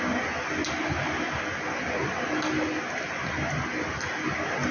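Steady hiss of room noise, with two short sharp clicks about a second and two and a half seconds in.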